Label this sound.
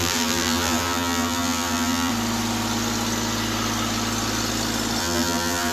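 engine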